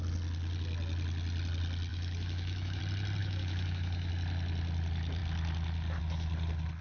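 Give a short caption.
Engine of a 1947 Bombardier snowmobile running steadily as the tracked machine drives off across the snow-covered ice, with a steady hiss above the low drone.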